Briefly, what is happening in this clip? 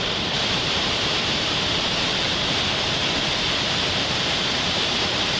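Flash-flood water rushing and churning over a road and lawn, a loud, steady, unbroken rush of water noise.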